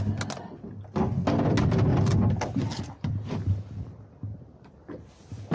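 Irregular knocks, thumps and rattles on a small boat's deck as a freshly caught black porgy is handled and picked up off the measuring ruler, busiest about one to two and a half seconds in.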